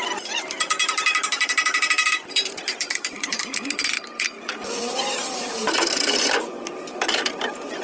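Metalworking clatter: a fast, even mechanical rattle of rapid metallic strokes for about a second and a half, followed by scattered clinks and scraping of sheet metal and hand tools.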